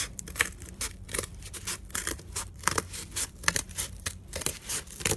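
Scissors cutting through corrugated cardboard in a quick run of snips, about two or three a second, trimming a strip off the bottom edge of a cardboard piece.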